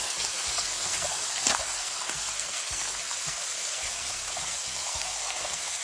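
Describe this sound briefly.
Mountain stream water running and trickling over rocks, a steady rushing sound.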